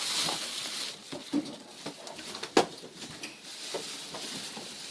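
Rustling and scattered small knocks and thumps of someone getting up and moving about close to the camera in a small room, with one sharp knock a little under three seconds in.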